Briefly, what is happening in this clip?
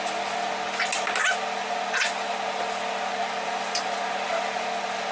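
A steady low hum runs throughout, with a few light clicks and knocks as a PVC pipe bow is handled.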